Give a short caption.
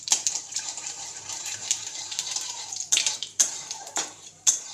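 Cumin seeds sizzling in hot oil in a metal kadai, with a metal spoon clinking and scraping against the pan again and again as the tempering is stirred.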